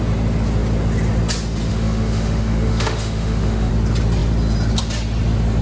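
A machine or engine running steadily with a low hum, with sharp clicks or knocks every second or so.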